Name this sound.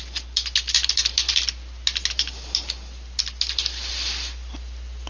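keyboard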